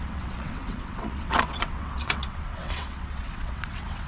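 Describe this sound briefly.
Handling noise.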